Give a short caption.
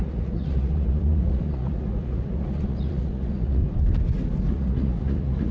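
Hands crumbling and breaking clumps of dry sand in a basin: a continuous low, rumbling crunch of sand pouring and being crushed.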